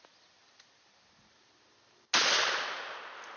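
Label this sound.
shotgun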